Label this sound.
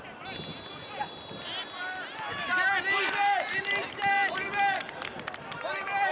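shouting voices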